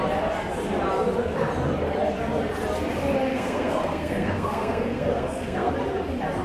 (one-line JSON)
{"title": "Knightshayes Court, Tiverton, UK - Knightshayes Court canteen", "date": "2017-09-06 11:05:00", "description": "This recording was made in the stables cafe at Knightshayes Court. The canteen was about half full. Recorded on a Zoom H5", "latitude": "50.93", "longitude": "-3.48", "altitude": "155", "timezone": "Europe/London"}